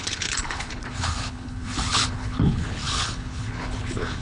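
A car wheel and tyre being handled onto its hub: short rasping scuffs of rubber and metal, with one sharp knock a little over halfway through.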